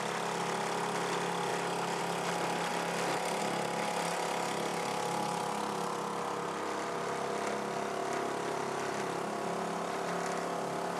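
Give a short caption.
Small outboard motor pushing a canoe, running steadily.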